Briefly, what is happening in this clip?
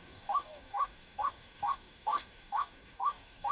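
White-breasted waterhen calls.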